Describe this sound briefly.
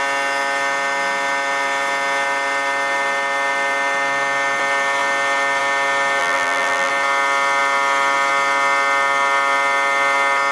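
Sandblasting cabinet's blast gun running continuously against a steel wrench.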